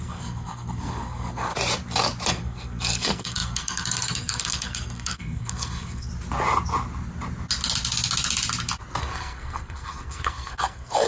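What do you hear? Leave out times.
Close-miked scissors and paper being handled for diary decorating.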